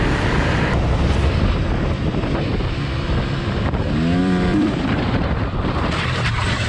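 Motorcycle engine running while riding, with wind rushing over the camera microphone. About four seconds in, a short pitched cry rises and then falls.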